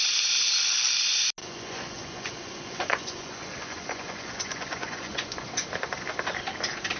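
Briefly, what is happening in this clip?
Table saw cutting a groove along a crack in a wooden block.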